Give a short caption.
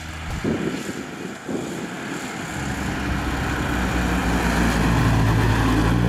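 Classic Triumph TR3 rally car's four-cylinder engine accelerating hard out of a hairpin.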